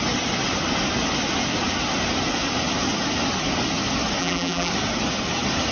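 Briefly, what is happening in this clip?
Mountain-stream waterfall pouring into a rock pool.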